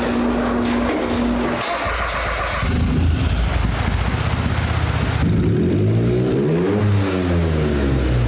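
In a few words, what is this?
engine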